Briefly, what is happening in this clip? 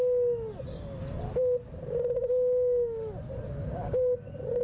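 A white turtle dove (puter putih) cooing loudly, to the point of clipping.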